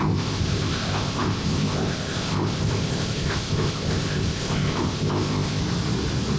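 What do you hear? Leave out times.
Curved, non-motorised slat-belt treadmill rumbling and clattering steadily under a runner's footfalls, with irregular knocks as the feet land.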